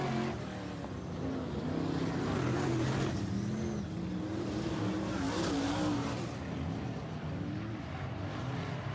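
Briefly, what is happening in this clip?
Several dirt-track race cars' engines running hard around the oval, their pitch rising and falling again and again as they throttle up and back off through the turns.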